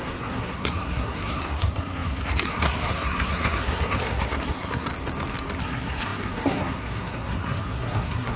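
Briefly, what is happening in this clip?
LEGO Powered Up cargo train's small electric motor running steadily with a faint whine as the train circles on plastic track, with a few scattered clicks.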